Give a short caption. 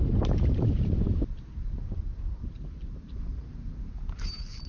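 Wind rumbling on the microphone on an open fishing boat, with water lapping at the hull.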